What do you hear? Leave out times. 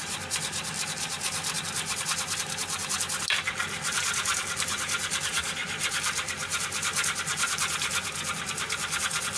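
Fresh ginger grated on a metal oroshigane grater: fast, even back-and-forth rasping strokes.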